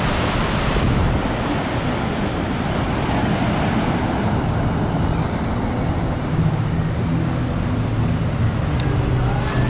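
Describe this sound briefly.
Steady rushing outdoor noise, with low humming notes underneath that come and go.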